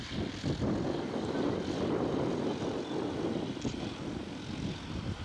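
Light single-engine propeller airplane flying low on its landing approach, the engine and propeller running steadily.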